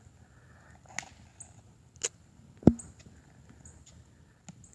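A few sharp clicks and knocks at uneven intervals, the loudest a deep thump about three seconds in, over a faint steady high-pitched whine with short chirps.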